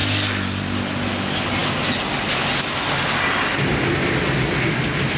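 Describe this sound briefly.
Road traffic: motor vehicle engines running and passing, their notes shifting and overlapping over a steady din.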